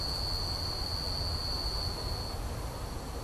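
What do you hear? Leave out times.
Cricket trilling.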